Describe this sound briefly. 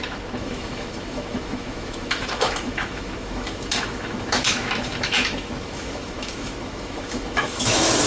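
A spoon clinking now and then against a glass bowl of fruit punch and ice cubes as it is stirred.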